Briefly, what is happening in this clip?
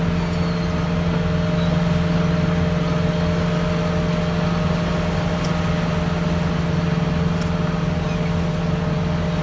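Steady low machinery drone.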